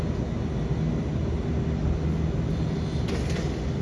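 Steady low hum of a room's ventilation, with a brief soft noise about three seconds in.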